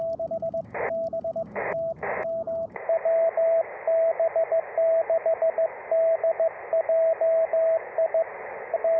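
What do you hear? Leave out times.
Morse code (CW) from an amateur radio's speaker: one steady mid-pitched tone keyed in dots and dashes.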